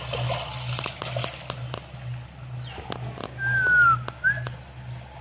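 A clear whistle gliding down in pitch for about half a second, then a short rising note, about three and a half seconds in, over scattered light clicks and a low steady hum.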